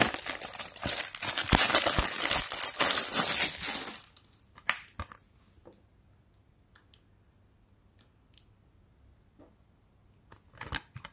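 Plastic shrink wrap being torn and peeled off a Blu-ray case, a dense crinkling for about four seconds. After that come a few light clicks and taps of the plastic case being handled, with a short cluster of clicks near the end.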